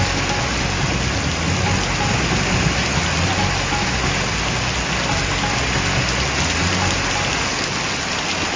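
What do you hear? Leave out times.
Heavy rain pouring down on a street and parked vehicles: a steady, dense hiss of downpour, with a low rumble underneath.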